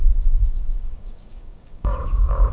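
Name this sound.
bird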